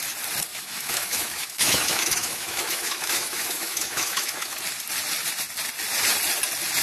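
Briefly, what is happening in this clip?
Crushed ice being poured and dropped into a stainless steel stockpot onto a plastic bag.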